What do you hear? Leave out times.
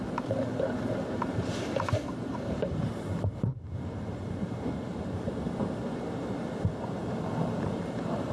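Steady hum of room ventilation and equipment fans, with scattered light clicks and knocks from handling.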